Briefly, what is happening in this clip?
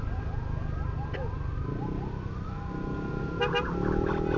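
Ambulance siren sweeping up and down over the rumble of a motorcycle engine and wind.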